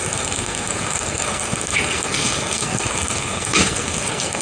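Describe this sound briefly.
Spiced curry gravy boiling hard in a karahi over a wood fire: a dense, crackling bubbling and spitting.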